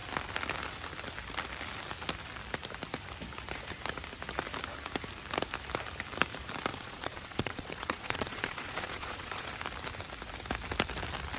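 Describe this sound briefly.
Heavy rain falling steadily on wet pavement, with many sharp individual drop hits ticking over the hiss.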